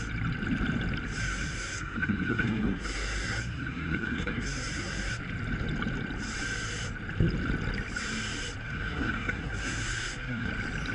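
Scuba breathing heard underwater: regular bursts of regulator hiss about once a second, with low bubbling gurgles of exhaled air, over a steady high hum.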